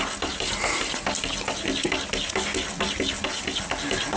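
A cat's claws scratching and tapping on window glass in a quick, irregular series of clicks and scrapes, about three or four a second, as it paws at the glass.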